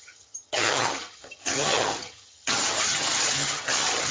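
A 53 mm electric jet-drive unit run in short bursts while held submerged in a bathtub: its motor hums and the water churns and rushes with each burst. It surges three times about a second apart, the last burst held longer.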